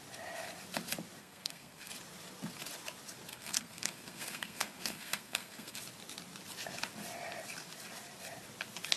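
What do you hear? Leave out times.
A sheet of origami paper being folded and creased by hand: faint, scattered rustling and crinkling with small clicks.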